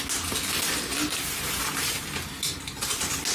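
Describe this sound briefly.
Paper and plastic packing wrap crinkling and tearing as a bundle is pulled open by hand, with many irregular sharp crackles.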